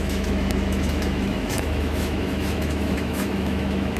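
Steady hum of a stationary Indian Railways third-AC coach's air conditioning, with a low constant drone and a few faint ticks.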